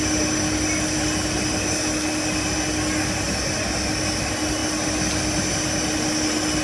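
C11 steam tank locomotive standing at rest, giving off a steady hiss with a steady hum running under it.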